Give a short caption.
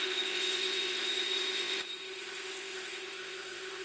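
Small electric air blower running steadily, inflating a latex balloon, with a steady hum at one pitch and a hiss of rushing air.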